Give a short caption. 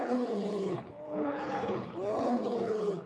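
Lion roaring over and over.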